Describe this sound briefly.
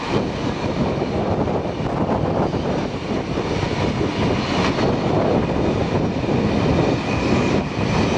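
Heritage train of two steam locomotives and three Alco diesels passing at speed.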